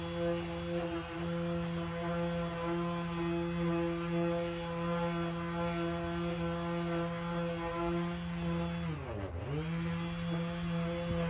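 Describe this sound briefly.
Electric random orbital sander running steadily as it sands a yellowed plastic headlight lens, a constant motor hum.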